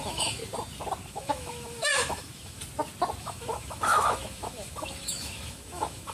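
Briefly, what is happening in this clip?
A flock of chickens clucking on and off as they forage.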